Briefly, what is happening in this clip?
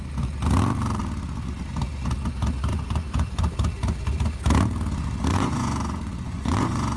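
Carbureted 111-cubic-inch (1,820 cc) S&S V-twin of a custom chopper, running through a 2-into-1 exhaust.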